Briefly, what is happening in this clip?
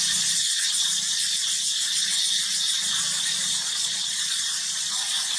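Steady, high-pitched insect drone with a fine rapid pulse, unbroken throughout, over a faint low hum.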